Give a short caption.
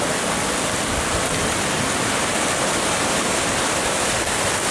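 Sea surf breaking and washing among shoreline rocks: a loud, steady rush of water that swells and eases a little.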